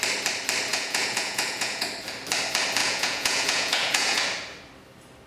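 Chef's knife chopping a red onion on a plastic cutting board: fast, even knocks of the blade on the board, about five a second, fading out about four and a half seconds in, then one lone knock.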